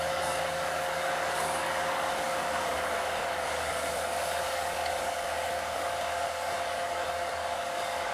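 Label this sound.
tractor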